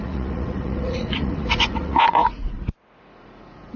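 A few short, sharp animal calls over a steady outdoor background hiss, the loudest about two and a quarter seconds in; the sound cuts off abruptly near three seconds.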